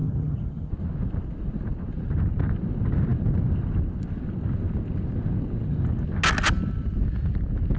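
Wind buffeting the microphone and the rumble of a mountain bike riding fast over a dirt forest trail, with scattered small rattles. A single sharp clack about two-thirds of the way through.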